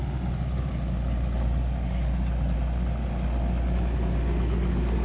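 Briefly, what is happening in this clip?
Farm tractor's diesel engine running steadily, a constant low drone.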